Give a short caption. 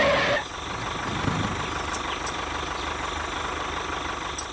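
A tractor engine running steadily at idle.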